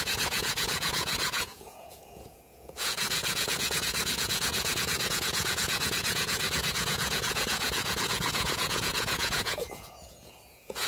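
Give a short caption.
Hand-drill fire-making: a hazel-wood spindle spun rapidly back and forth in the socket of a dry bay laurel hearth board, a steady, fast wood-on-wood rubbing as it grinds out the dark dust that is to form an ember.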